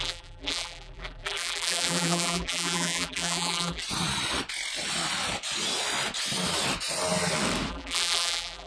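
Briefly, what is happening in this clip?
Cordless power driver running screws into the car's plastic lower engine splash shield. Long runs come first, the motor pitch rising and falling.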